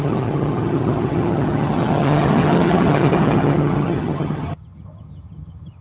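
Street traffic: cars and a pickup truck driving past with engine and tyre noise, swelling as a vehicle passes. It cuts off abruptly about three-quarters of the way through, leaving quiet outdoor ambience with faint high chirps.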